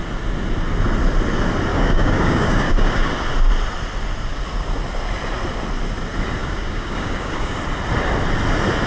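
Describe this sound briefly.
Heavy ocean surf breaking and washing up over the sand around the angler's feet, with wind rumbling on the microphone.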